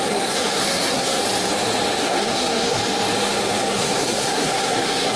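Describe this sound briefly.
Belt grinder running steadily.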